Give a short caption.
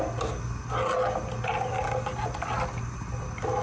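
A metal ladle stirring liquid in an aluminium saucepan, scraping and knocking against the pan in irregular strokes, over a steady low hum.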